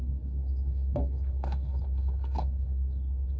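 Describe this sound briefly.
Small plastic toiletry containers handled and set down on a stone countertop.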